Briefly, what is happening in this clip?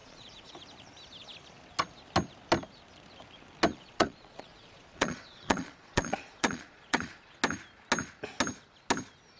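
Claw hammer driving nails into wooden planks: runs of quick blows, a short lull.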